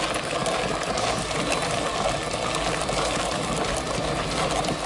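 Mountain bike labouring up a very steep dirt climb, heard from a camera fixed to the bike: steady noise of the tyres on the ground and the drivetrain under load, with a dense clicking rattle.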